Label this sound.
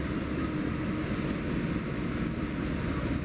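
locomotive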